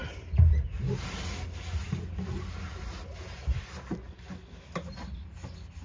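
Microfiber cloth rubbing and wiping across a vehicle dashboard, in uneven strokes. A few light knocks come through, the strongest about half a second in.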